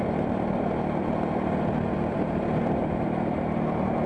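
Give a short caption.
Go-kart engine running continuously at speed, heard onboard from close to the driver.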